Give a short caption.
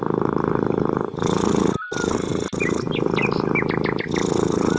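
Long-haired grey tabby cat purring steadily.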